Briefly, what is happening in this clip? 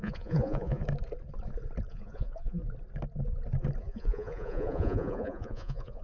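Water sloshing and splashing, with many short knocks, clicks and scrapes from gear being handled.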